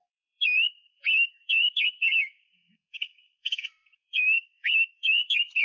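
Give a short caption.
Female Gouldian finch calling.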